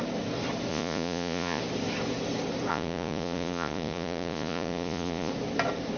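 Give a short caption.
Fajita steak and vegetables sizzling in a skillet while a wooden spatula stirs them.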